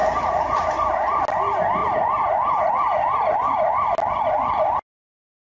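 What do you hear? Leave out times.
Emergency vehicle siren in a fast up-and-down yelp that grows louder.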